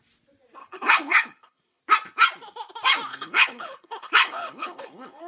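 A chihuahua barking in short, sharp yaps, about seven of them, mostly in quick pairs, while a baby laughs; near the end the baby's giggles go on alone, rising and falling in pitch.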